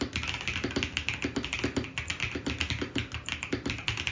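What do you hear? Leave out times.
Continuous fast typing on a Razer BlackWidow V4 75% mechanical keyboard with Razer Orange tactile switches, a dense stream of key clacks.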